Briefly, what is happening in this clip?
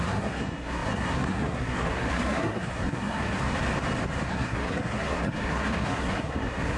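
Wind buffeting the microphone over the steady low rumble of a ship's engines on an open ferry deck.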